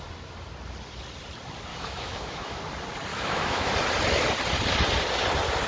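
Small sea waves washing onto the beach, with wind rumbling on the microphone; a louder wash of surf swells up about halfway through and eases off near the end.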